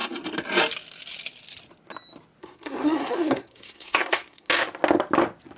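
Steel chain and cuffs of a pair of American Handcuff Co. leg irons jangling and clanking as they are handled, lifted off the scale and set down in a series of rattles. A short high beep sounds about two seconds in.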